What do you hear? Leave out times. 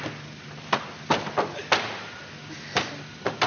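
Indistinct voices with several sharp knocks and slams, over a steady low hum.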